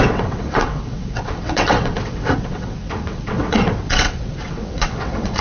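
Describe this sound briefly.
Light clicks and knocks of a cooktop's metal hinge being worked into a range's sheet-metal side mounting bracket.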